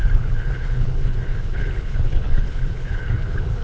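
Wind rumbling on the microphone of a kayak-mounted camera, with small waves lapping against a plastic sit-on-top kayak's hull.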